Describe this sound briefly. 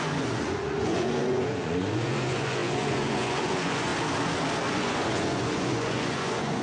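Several IMCA Modified race cars' V8 engines running together at a steady, low speed, the pitch drifting slowly up and down with no hard acceleration, as when the field circles under a caution.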